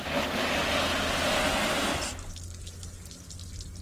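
A hard spray of water from a hose hitting the painted metal side of a pickup truck, a dense steady hiss that cuts off suddenly about two seconds in. Light dripping and trickling follows.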